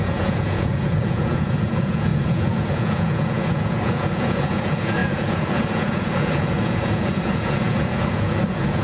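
Surf washing in over and around shore rocks: a steady low rumble with no single crash standing out.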